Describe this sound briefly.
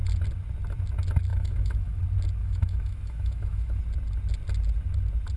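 BMW Z3 roadster driving on town streets, heard from a camera mounted outside on its nose: a steady low rumble of road and wind noise that grows louder as the car gathers speed, with scattered rattles and clicks.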